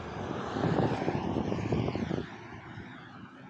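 A rushing noise that swells and then fades over a few seconds, over a crackly low rumble on the microphone that drops away about two and a half seconds in.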